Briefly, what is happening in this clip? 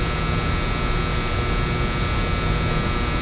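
A steady electrical hum with several fixed tones over a faint hiss.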